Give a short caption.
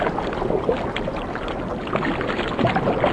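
Underwater water ambience: a steady muffled wash of moving water with small scattered bubbling clicks.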